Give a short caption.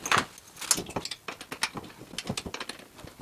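Metal frame rails of an inflatable pontoon boat being fitted back into the seat frame: irregular clicks, knocks and rattles of metal parts, with a couple of longer scraping, rustling stretches as the pontoon is shifted.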